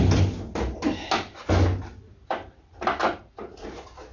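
Metal tool chest drawer pulled open, then a run of clattering knocks and rattles as sockets in the drawer's tray are rummaged through, quieter near the end.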